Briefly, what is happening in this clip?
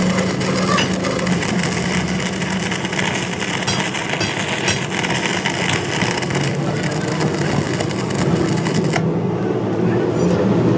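Metalworking machinery at work on a truck axle.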